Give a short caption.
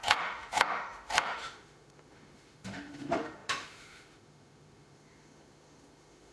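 Kitchen knife chopping on a wooden cutting board: a few scattered knocks and taps.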